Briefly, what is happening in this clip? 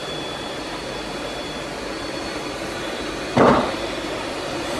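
Steady low hum of an idle Geeetech E180 mini 3D printer's cooling fan.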